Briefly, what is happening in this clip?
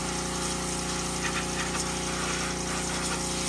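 Garden tractor's small gasoline engine running steadily, with a regular low pulsing.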